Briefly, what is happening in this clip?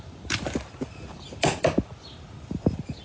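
Hammer blows on the base of a wooden post.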